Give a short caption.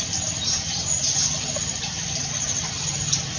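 Outdoor background ambience: a steady low hum with repeated short, high chirping trills over it.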